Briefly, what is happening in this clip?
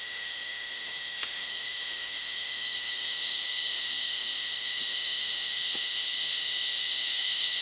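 A dense chorus of insects.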